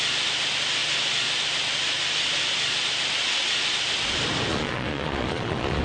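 A 2-8-2 narrow-gauge steam locomotive hissing steam steadily while it stands taking on water for its boiler. About four seconds in, the hiss gives way to the rumble of the train rolling along, with wind noise.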